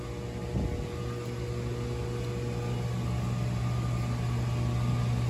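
Steady low machinery hum of running air-conditioning and equipment, slowly growing louder, with a single light knock about half a second in.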